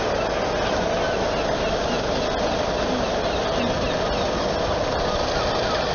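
UK level crossing yodel alarm warbling steadily at one pitch, with a low rumble underneath. It is the warning that sounds while the barriers are down for a train.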